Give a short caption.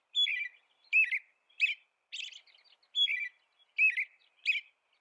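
A robin singing.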